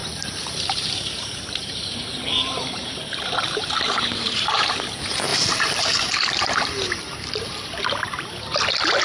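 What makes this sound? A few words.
water splashing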